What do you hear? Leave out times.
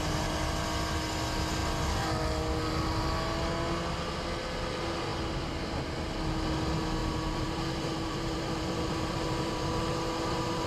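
Sport motorcycle engine running hard at speed, heard from a camera mounted on the bike under heavy wind rush.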